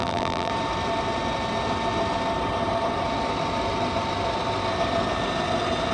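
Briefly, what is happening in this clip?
Csepel RF 50/1250 radial arm drill running with its spindle turning under power feed, set to travel in the backward direction.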